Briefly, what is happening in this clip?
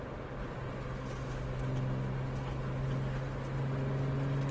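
VW Mk3 GTI VR6 engine through a Jetex aftermarket exhaust, heard from inside the cabin while driving.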